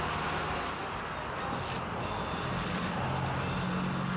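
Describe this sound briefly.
Royal Enfield single-cylinder motorcycles idling as they pull up and park, over steady street traffic.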